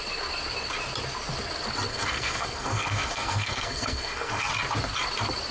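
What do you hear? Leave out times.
A steady, high-pitched insect trill with rapid even pulses, over soft rustling and light clicks of vegetation being handled.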